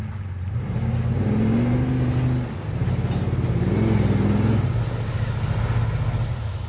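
Ford Excursion's engine working under load through deep mud, revving up twice: once for about a second starting about 1.2 s in, and again about 3.5 s in, running steadily in between.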